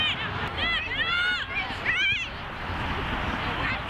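Several high-pitched voices shouting during play on a soccer field, in three outbursts in the first two and a half seconds, over a steady rumble of wind on the microphone.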